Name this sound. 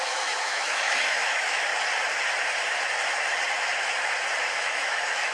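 noise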